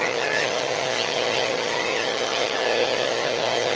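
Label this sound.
machine hum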